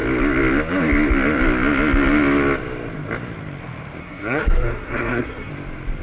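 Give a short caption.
Motocross bike engine heard from the onboard camera, revving hard in repeated bursts and dropping back between them as the throttle opens and closes around the track. A few sharp knocks come through as well.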